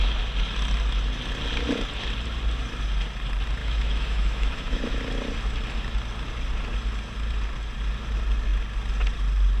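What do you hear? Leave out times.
KTM 500 EXC's single-cylinder four-stroke engine running as the dirt bike rides a rocky gravel trail, heard through a bike-mounted camera with heavy wind rumble on the microphone and a few brief knocks.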